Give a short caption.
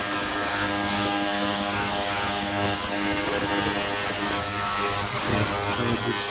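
Benchtop ultrasonic cleaner bath running, a steady electric buzz with a hiss over it, as it sonicates a flask of carbon nanotube and epoxy mixture.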